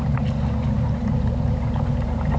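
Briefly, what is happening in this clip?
Steady low rumble with a faint constant hum, the noise of a fishing kayak on the water picked up by its mounted camera.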